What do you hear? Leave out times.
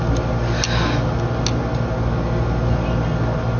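Steady low electrical or fan-like hum with background hiss.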